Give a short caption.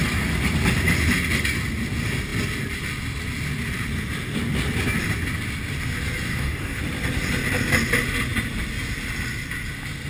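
Freight train cars rolling past close by: a steady rumble of steel wheels on the rails.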